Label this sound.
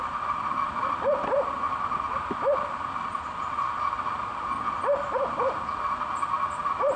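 bird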